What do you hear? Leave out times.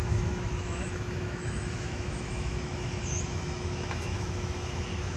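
Wind buffeting the microphone outdoors, a fluctuating low rumble with a faint steady hum underneath.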